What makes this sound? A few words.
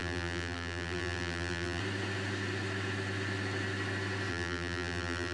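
lathe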